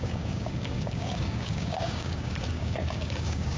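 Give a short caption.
Doberman faintly gnawing and biting at a raw deer spine, teeth clicking on meat and bone.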